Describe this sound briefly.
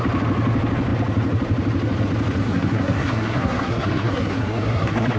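ATV (quad bike) engine running steadily on the move, at a fairly even pitch with no large revs.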